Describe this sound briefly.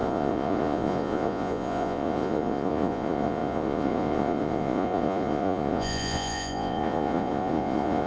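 Cab noise of a Class 87 electric locomotive running at speed.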